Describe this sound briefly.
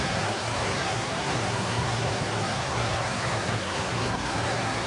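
Storm wind and heavy rain: a steady, dense rush with the gusts buffeting the microphone.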